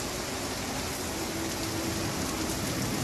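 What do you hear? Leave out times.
Heavy rain pouring steadily onto pavement, with storm runoff streaming across the ground.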